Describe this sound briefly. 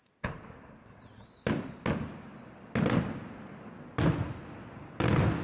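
Aerial firework shells bursting overhead.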